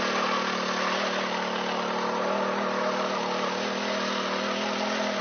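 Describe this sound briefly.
Small petrol engine of a single-wheel mini power weeder running steadily under load as the weeder tills the soil.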